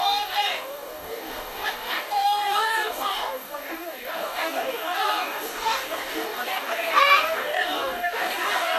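Indistinct chatter of many people talking at once, overlapping voices with no single speaker standing out, carrying in a large debating chamber.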